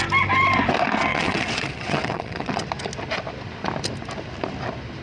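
A chicken calling near the start, two short arched notes, over scattered clicks and knocks.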